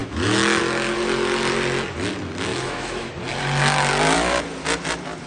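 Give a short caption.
Monster truck engine revving hard and dropping back again and again, with sharp bangs in between.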